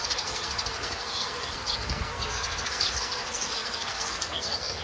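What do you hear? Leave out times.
Many small birds chirping and singing continuously in quick, high notes, over a low steady hum.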